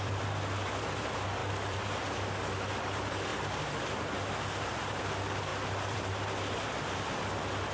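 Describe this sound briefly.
Motorboat under way: a steady low engine drone under the rush of water along the hull and wind buffeting the microphone.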